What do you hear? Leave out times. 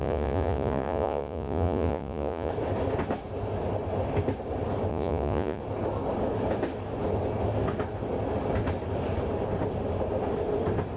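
A passenger coach running at speed on the rails, heard at the rear of the train: a steady rolling rumble of the wheels on the track, with scattered clicks and knocks from the wheels and running gear.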